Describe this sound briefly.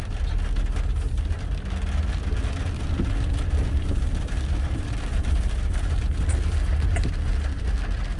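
Car engine and tyre noise heard from inside the cabin while driving on a wet street, a steady low rumble.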